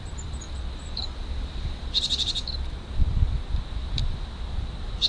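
A small songbird's rapid trill, twice, a few seconds apart, with a few faint high chirps before the first. A dull low thump falls between the two trills.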